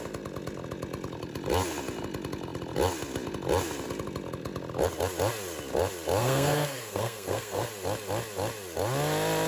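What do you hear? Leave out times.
Perla Barb 62cc two-stroke chainsaw running on its first run out of the box.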